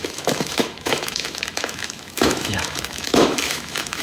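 Plastic parcel wrapping crinkling and crackling as it is cut open with scissors: a run of small crackles, with two louder ones about two and three seconds in.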